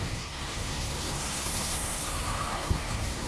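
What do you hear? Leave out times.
Boeing 787's Rolls-Royce Trent 1000 jet engines at taxi power as the airliner rolls past.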